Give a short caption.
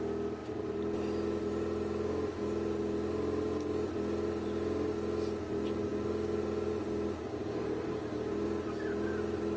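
Fiat 126p rally car's air-cooled two-cylinder engine idling steadily, heard from inside the cabin.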